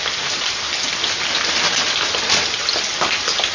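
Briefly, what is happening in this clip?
Marinated chicken wings deep-frying in hot oil in a pan: a steady sizzle with frequent sharp crackles and pops.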